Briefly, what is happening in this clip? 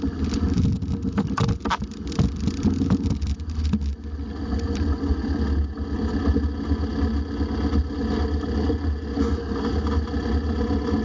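Dune buggy engine running under way over sand, with a heavy low rumble from the engine, wind and the ride.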